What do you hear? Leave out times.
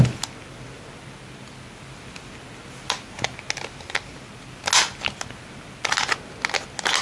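Scattered sharp plastic clicks and clacks of a 2x2x1 puzzle cube being turned and handled in quick irregular bursts.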